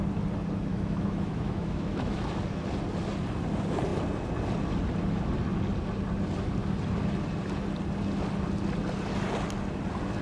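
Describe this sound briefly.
Harbour-side ambience: wind buffeting the microphone and water lapping, over a steady low mechanical hum, with a few brief stronger gusts.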